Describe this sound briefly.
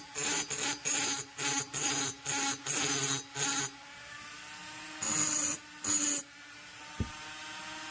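Handheld rotary grinder with a small burr grinding inside the lower transfer port of an Echo CS-670 chainsaw cylinder.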